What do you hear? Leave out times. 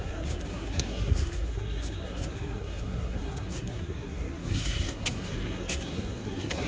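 Blue snail-bait granules shaken from a plastic bottle, ticking irregularly as they land on cactus pads and potting soil, over a steady low rumble.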